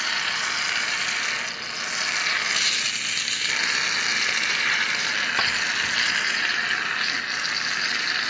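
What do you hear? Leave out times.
Aerosol can of shaving cream spraying foam in a long, steady hiss.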